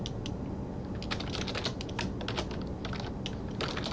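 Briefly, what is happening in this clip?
Typing on a computer keyboard: quick runs of keystrokes in several short bursts, with pauses between them.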